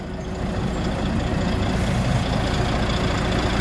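Volvo D12 inline-six diesel of a heavy truck tractor idling steadily, a low even rumble that grows slightly louder toward the end.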